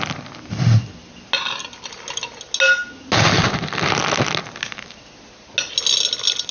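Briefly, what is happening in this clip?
A metal spoon clinking against a glass jar as granular substrate is spooned in around cork bark, with the pellets rattling against the glass. There are many short clinks, several of which leave the glass ringing briefly, and a few longer stretches of rattling pour.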